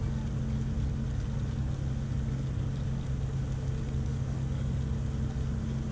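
Car ferry's diesel engines running with a steady low drone across the water.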